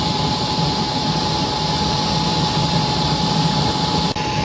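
Fan coil unit's belt-driven blower and electric motor running steadily: a constant rush of air with a steady whine. The unit is running again on its replaced drive belt and blowing cold.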